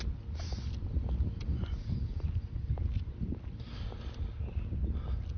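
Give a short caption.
Footsteps on a paved path, irregular short knocks, over a steady low rumble.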